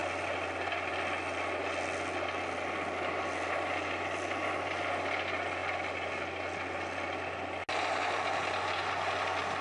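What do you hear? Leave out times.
Self-propelled wood chipper running at working speed, a steady dense mechanical noise with a low engine hum and constant rattling from the crane-fed chipper.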